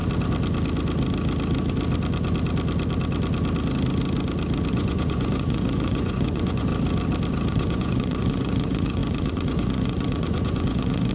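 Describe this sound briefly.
Engine of a 60%-scale RC Piper Cub idling steadily on the ground, heard right beside the cowl with its propeller turning.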